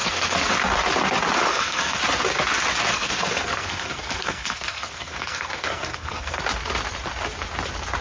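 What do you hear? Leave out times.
Rain pattering on the fabric of a rooftop tent, heard from inside as a dense, irregular crackle of drops that gradually fades.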